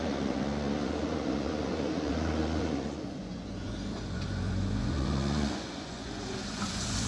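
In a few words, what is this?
backhoe loader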